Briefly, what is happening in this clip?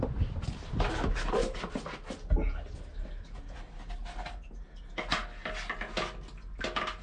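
Sewer-jetting gear being handled: scattered knocks and clicks over a steady low hum.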